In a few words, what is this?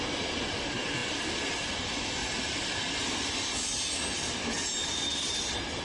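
train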